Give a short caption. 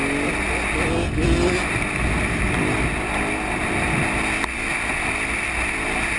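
Dirt bike engines running and revving up in several bursts.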